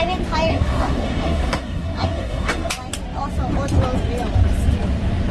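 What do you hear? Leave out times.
Steady low rumble of a GO Transit commuter train running, heard from inside the coach, with a few sharp clicks.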